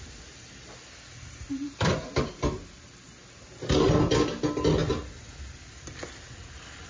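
Serving utensil knocking against a glass bowl and plastic meal-prep containers as sausages are dished out: a few sharp clicks about one and a half seconds in, then a louder clatter about three and a half to four and a half seconds in. A pan of sliced zucchini and squash sizzles faintly underneath.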